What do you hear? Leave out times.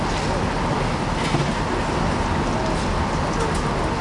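Power cutting tool cutting through the metal of a burned-out vehicle: a loud, steady mechanical din with a faint constant whine.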